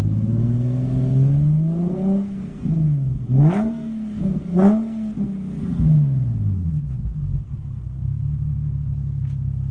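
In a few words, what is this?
car exhaust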